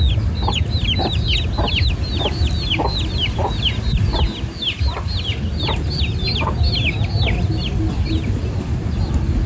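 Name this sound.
bird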